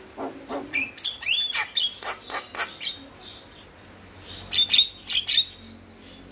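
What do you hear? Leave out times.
Male Javan myna singing: phrase after phrase of rapid clicking chatter mixed with short whistled notes, with brief pauses between the phrases.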